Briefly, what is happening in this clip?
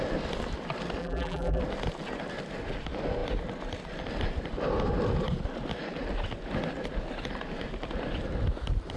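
Mountain bike riding over rough off-road ground: tyres rolling on dirt and stones, with the bike rattling in many small sharp knocks throughout and a steady low rumble.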